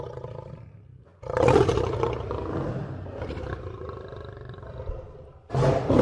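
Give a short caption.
Big cat roaring: a series of long, loud roars, one after another.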